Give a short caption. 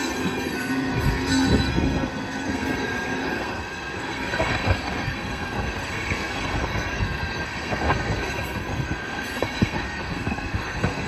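Loaded coal gondolas of a freight train rolling past, their wheels rumbling steadily on the rails with a steady high-pitched squeal over the rumble.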